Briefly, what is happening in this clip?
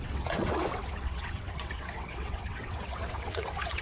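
River water trickling and flowing over a steady low rumble.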